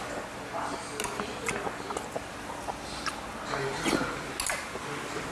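Eating sounds from a bowl of sundae gukbap: a metal spoon clicking now and then against the bowl, with a cluster of clicks and chewing as a mouthful is taken about three and a half seconds in.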